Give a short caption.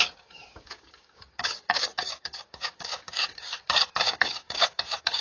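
Steel pointing trowel scraping and smoothing flexible pointing compound along the edges of roof ridge capping, in quick repeated strokes.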